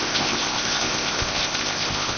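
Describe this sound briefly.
Steady rushing of a stream, an even unbroken noise of running water.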